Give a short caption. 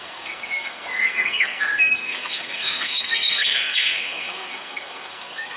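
Wild birds calling: short chirping and whistled notes over a steady background hiss.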